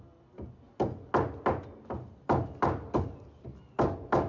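Hammer blows struck in quick succession at the ambulance's cut roof line, about three sharp strikes a second, starting about a second in, each ringing briefly.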